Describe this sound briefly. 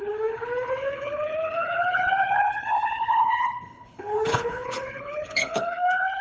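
Building fire alarm sounding a repeating whoop evacuation tone.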